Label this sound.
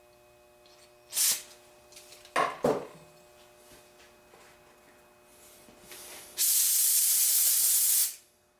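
air blow gun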